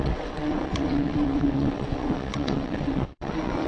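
Wind buffeting the microphone of a moving bicycle rider, a dense low rumble with a steady hum running through most of it and a couple of sharp clicks. The sound cuts out for an instant near the end.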